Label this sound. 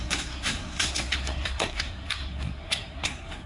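sand tamping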